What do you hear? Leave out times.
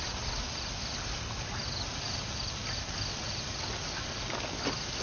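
Hand-held sparkler burning.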